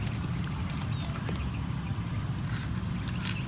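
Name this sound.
outdoor ambience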